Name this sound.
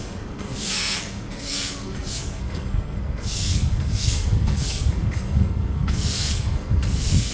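pressure washer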